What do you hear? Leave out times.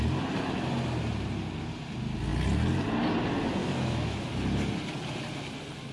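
SUV engines revving up and down over and over under heavy load during a strap recovery: a Toyota Land Cruiser Prado pulling a stuck Mitsubishi Pajero Sport out of a rut.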